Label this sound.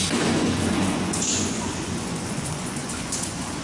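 impact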